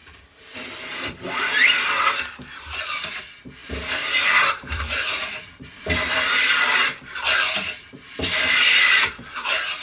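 Stanley No. 8 jointer plane, a Type 10, pushed along the edge of a board in a series of cutting strokes, each roughly a second long with short gaps between, its freshly sharpened iron taking shavings.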